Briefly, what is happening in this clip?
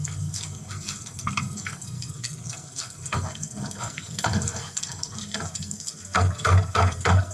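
Potato cutlets frying in hot oil in a pan: a steady sizzle dotted with small crackles.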